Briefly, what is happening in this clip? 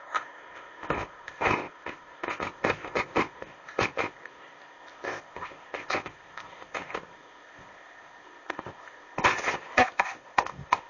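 Close-up eating sounds.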